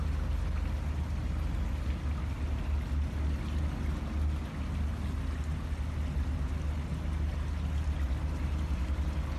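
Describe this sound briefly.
Koi pond water running and trickling steadily, with a steady low rumble underneath.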